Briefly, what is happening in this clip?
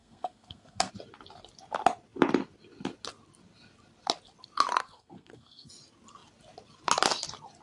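Crunching bites and chewing of pieces of a fired-clay cup coated in white paste.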